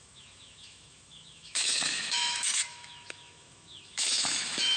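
Two shots from a suppressed Henry .357 steel lever-action carbine firing subsonic hand loads, about two and a half seconds apart. Each muffled report is followed about half a second later by the clatter of the lever being worked, which is louder than the report itself.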